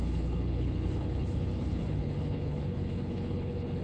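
Mercedes-Benz Citaro O530 LE bus's 12-litre OM457hLA six-cylinder diesel engine, heard from inside the passenger cabin, running loud and steady. About halfway through, its note steps down in pitch.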